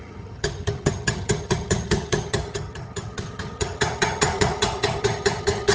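Quick, evenly spaced taps of a small hammer on a pin punch, driving the rear trigger pin of a Timney trigger into a Remington 700 action: about five taps a second, starting about half a second in and stopping a second before the end, with a faint metallic ring under them.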